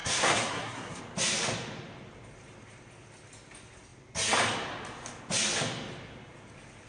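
Stainless-steel tube labelling machine cycling on a test run: sudden mechanical bursts that die away over about a second each. They come in pairs about a second apart, and the pairs repeat every four seconds or so.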